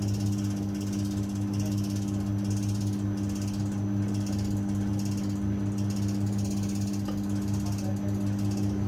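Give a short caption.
Industrial electric vegetable cutting machine running: a steady motor hum under a rapid, rhythmic mechanical clatter from its cutting mechanism.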